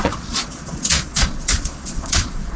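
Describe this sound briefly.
Scattered sharp clicks and taps.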